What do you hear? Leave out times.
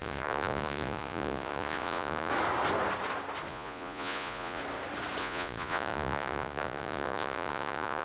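Liebherr LH60 material handler running as it swings and lowers its clamshell grab.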